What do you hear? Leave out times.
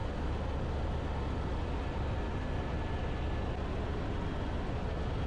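Airbus H125 helicopter in cruise flight, heard from inside the cabin: the steady low rumble of the main rotor and its single Arriel turboshaft engine, with a thin steady whine above it.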